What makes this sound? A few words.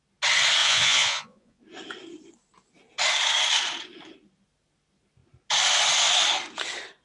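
toy robot motor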